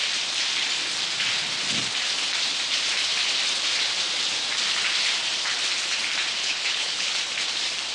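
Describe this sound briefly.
Steady rain falling.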